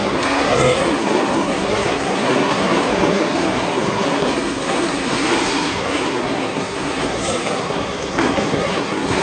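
Car body-shop ambience from a line of industrial welding robots: a dense mechanical clatter and hiss over a steady hum, with scattered clicks and two brief high beeps, one about half a second in and one near the end.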